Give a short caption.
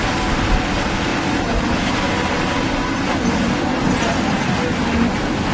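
Radio-controlled CAT 336 model excavator running its hydraulics, a steady mechanical whine with shifting tones as the ripper arm is raised and driven into hard-packed soil.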